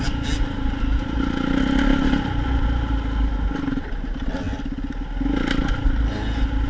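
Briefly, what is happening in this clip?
Dirt bike engine running and revving up and down in pitch, with scattered clattering knocks.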